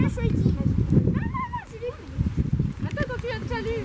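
Several children talking over one another in indistinct, overlapping chatter and exclamations.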